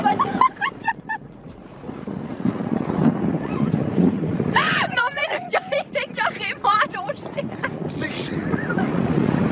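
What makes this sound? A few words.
sled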